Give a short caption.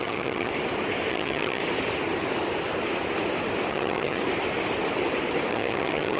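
Fast-flowing Niagara River rushing and breaking over a rocky shore.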